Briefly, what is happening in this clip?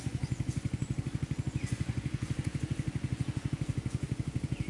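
An engine idling with a steady, rapid low putter, with faint short high chirps here and there.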